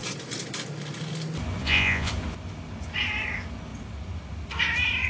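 Ginger tabby cat meowing three times, about a second or so apart, begging for a treat.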